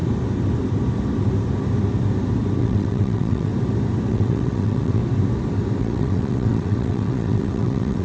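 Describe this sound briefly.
Cabin drone of an ATR twin-turboprop airliner in flight on its descent, heard inside the cabin: a loud, steady low hum with a faint steady whine above it.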